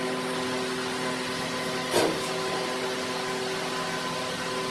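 Steady electrical hum over a faint hiss, with one brief noise about two seconds in.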